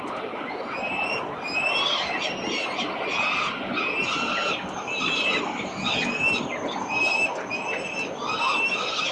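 Peregrine falcon fledglings giving a series of short, high, begging calls, about one a second, louder from about one and a half seconds in, while they are fed at the nest ledge.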